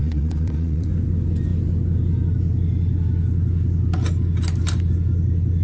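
Ford Mustang GT's 5.0 Coyote V8 idling steadily with a deep, even rumble, running again after a blown piston had seized it. A few sharp clicks come about four to four and a half seconds in.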